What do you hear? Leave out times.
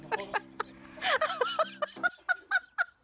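A person laughing, a long run of short 'ha' sounds.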